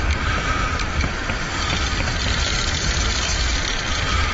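Wind buffeting a helmet-mounted camera's microphone, a low rumble that swells and fades, with a steady hiss that brightens for a while in the middle.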